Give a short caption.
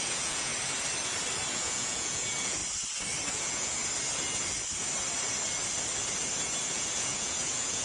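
Electric angle grinder with an abrasive disc grinding a steel adjustable wrench, a steady grinding noise that eases off briefly several times as the disc is lifted.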